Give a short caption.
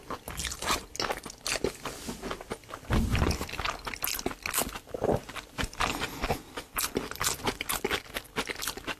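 Close-up eating sounds: crisp crunching bites into a breaded, deep-fried cutlet and wet chewing.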